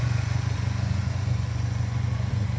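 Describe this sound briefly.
A 2017 Polaris Slingshot's 2.4-litre GM Ecotec inline-four idling steadily through a custom exhaust.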